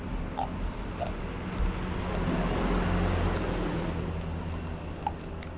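Crispy babi guling (Balinese spit-roast pig) skin crunching between the teeth as it is bitten and chewed: scattered sharp crackles. A broad rushing noise swells and fades behind it in the middle.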